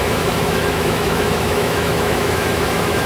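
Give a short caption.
Steady hum of the van's idling engine heard inside the cargo area, with several constant tones.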